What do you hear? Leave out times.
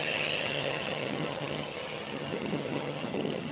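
Freight train rolling through the yard.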